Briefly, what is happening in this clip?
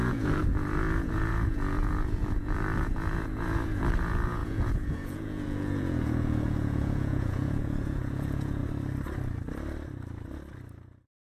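Dirt bike engine running under way, its pitch rising and falling over and over as the throttle opens and eases off, with the bike rattling and clattering over a rough track.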